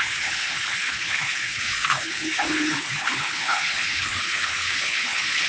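Steady hiss of rushing water from a waterfall heard through the trees, with a short faint click about one and a half seconds in.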